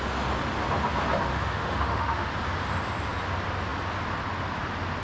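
Steady traffic noise from a busy multi-lane highway far below: a continuous rush of passing cars with a low rumble.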